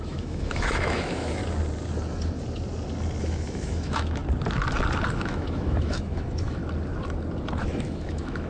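Spinning reel being cranked to retrieve a lure, a rough mechanical whirr, over a steady low hum; a brief rush of noise about half a second in is the loudest moment, and there are a few sharp clicks.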